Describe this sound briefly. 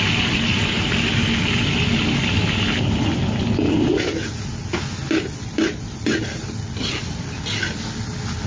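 Eggs hitting hot oil in a wok with a loud sizzle.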